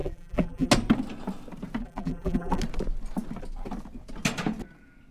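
Quick, irregular clattering and knocking of sheep moving in a metal combi clamp handling crate, with hooves and the crate's gates and sides rattling. It stops about four and a half seconds in.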